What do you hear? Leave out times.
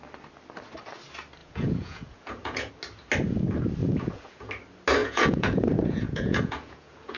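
A sheet of photographic paper being slid into a plastic darkroom developing tray and the solution agitated, heard as three bursts of sloshing and scraping.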